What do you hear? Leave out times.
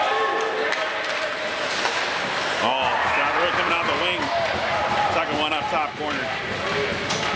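Ice hockey play in an echoing arena: voices of spectators and players calling out, with sharp clacks and thuds of sticks, puck and bodies against the boards.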